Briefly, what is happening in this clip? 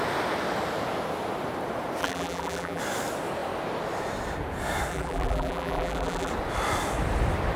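Rough surf washing steadily onto a sand beach, the sea choppy and wild.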